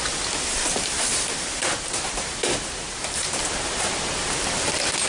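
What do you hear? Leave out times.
Rubber mallet tapping on the engine side cover of a Honda ANF125 Innova to break the stuck cover free, since it is pretty tight. A few scattered taps.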